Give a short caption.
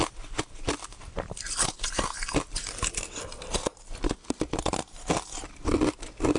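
Ice cubes frozen with basil seeds being bitten and chewed close to a clip-on microphone: a dense, unbroken run of sharp, crackling crunches.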